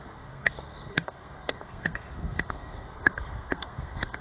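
Engine oil glugging out of a tilted plastic bottle into a filler funnel: a string of short, sharp glugs, about two or three a second and uneven, as air gulps back into the bottle.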